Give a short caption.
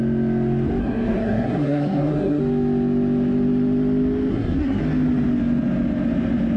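Wind rumble and road noise from a moving motorcycle seen from the rider's helmet.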